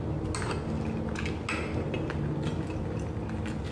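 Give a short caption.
Metal fork and knife clicking against a plate while cutting a piece of fried cod.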